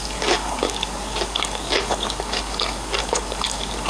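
Close-miked chewing of a mouthful of sushi roll, with irregular small mouth clicks and smacks several times a second.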